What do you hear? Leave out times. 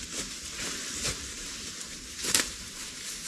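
Footsteps crunching through dry fallen leaves on a forest floor.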